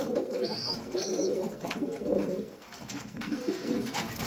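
Domestic pigeons cooing in a loft, low wavering coos repeating, with a few short high chirps about half a second in and again near the end.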